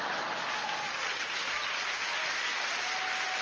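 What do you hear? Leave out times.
Large audience applauding hard after a punchline: a steady, loud round of clapping, with a couple of drawn-out calls from the crowd in it.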